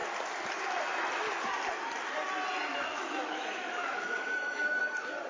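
Gymnasium crowd at a basketball game: a steady din of many voices calling out, mixed with clapping, as a foul is called. A single held tone stands out from the din near the end.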